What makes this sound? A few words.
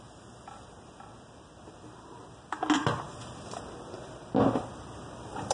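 paint bottle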